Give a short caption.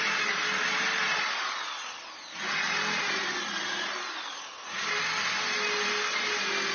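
Electric sander sanding a wooden door.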